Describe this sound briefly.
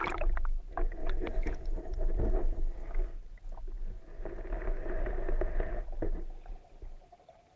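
Handling noise from a camera on a pole being pushed through reeds into lake water: a deep rumble with many knocks, scrapes and splashing water.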